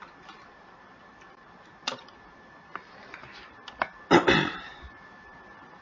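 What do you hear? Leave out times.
Scattered light clicks from a computer mouse scrolling through on-screen notes.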